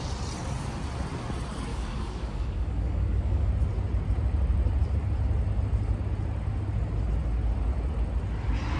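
Steady low rumble of road traffic, with vehicles running past; it grows louder about two seconds in.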